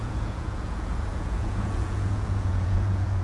Cologne, Riehl, An der Schanz - Traffic
A tram leaving, cars passing by, a plain flying over, another tram arriving and leaving